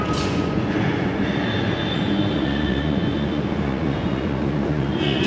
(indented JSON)
{
  "title": "Domtex building, Hamra, Lebanon - Beirut Apartment walk",
  "date": "2004-03-11 12:10:00",
  "description": "walking through empty apartment, car horns. Binaural recording, DPA mics",
  "latitude": "33.90",
  "longitude": "35.48",
  "altitude": "67",
  "timezone": "Asia/Beirut"
}